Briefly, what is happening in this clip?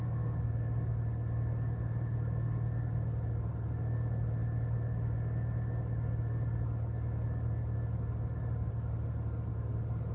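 2008 Honda Fit's four-cylinder engine idling at about 1,000 rpm with freshly fitted spark plugs, a steady low hum heard from inside the cabin. The owner judges that it sounds like it is still misfiring.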